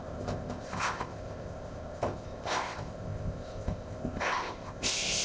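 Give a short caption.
Mason's steel trowel scraping and slapping cement mortar onto a brick wall.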